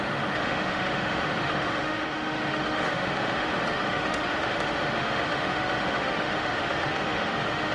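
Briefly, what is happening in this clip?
John Deere 2038R compact tractor's three-cylinder diesel engine idling steadily.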